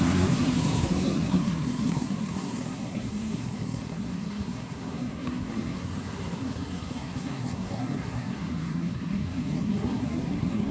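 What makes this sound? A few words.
go-kart engine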